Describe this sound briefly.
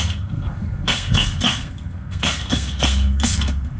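A run of about a dozen sharp, light clicks and taps in quick groups of three to five, over a steady low hum.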